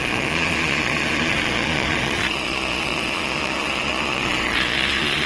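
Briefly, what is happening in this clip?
Motorglider's Kawasaki 440A two-stroke engine running steadily at climb power, driving a mast-mounted propeller, with steady rushing airflow noise.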